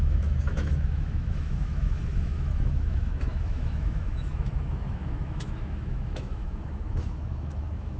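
Low rumble of road traffic, a vehicle's engine slowly fading as it moves away, with a few faint clicks.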